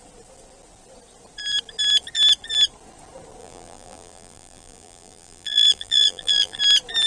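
Eurasian hobby calling, a female calling her mate to bring prey to the nest: two runs of short, pitched notes, four or five in each, the first about one and a half seconds in and the second about five and a half seconds in.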